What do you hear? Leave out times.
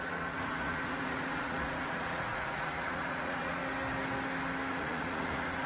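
Ikegai TU-30LL CNC lathe standing powered up, giving a steady machine hum with several steady tones.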